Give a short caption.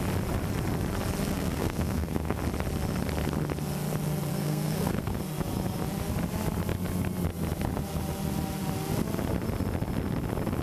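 Quadcopter drone's motors and propellers buzzing loudly, heard up close from the drone itself, the pitch shifting up and down as it climbs and manoeuvres, with wind rushing over the microphone.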